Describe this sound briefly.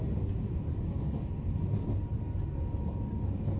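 Tram running along its track: a steady low rumble of steel wheels on the rails, broken by scattered sharp clicks and knocks.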